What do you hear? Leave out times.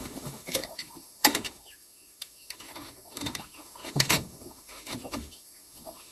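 Irregular sharp knocks and clicks, a dozen or so spread unevenly.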